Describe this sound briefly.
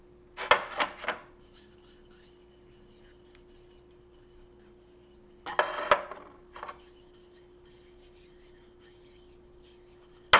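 Glazed ceramic bowls handled, swirled and set down on a granite countertop: about six short clattering scrapes.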